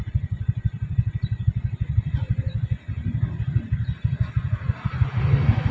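A vehicle engine idling with a fast, low throb. Near the end a louder engine and road noise builds as the vehicle moves off.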